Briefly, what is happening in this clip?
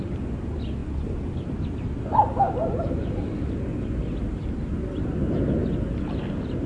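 Steady low outdoor background noise with a few bird calls.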